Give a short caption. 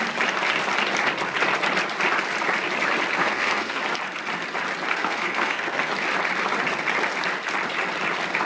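Audience applauding steadily.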